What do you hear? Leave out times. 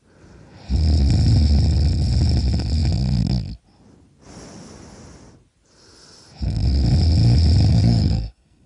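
A person snoring extremely loudly in sleep.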